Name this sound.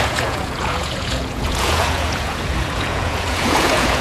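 waves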